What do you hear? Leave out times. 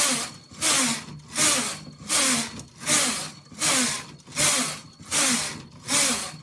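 Brother knitting machine carriage pushed back and forth across the needle bed, knitting rows of waste yarn.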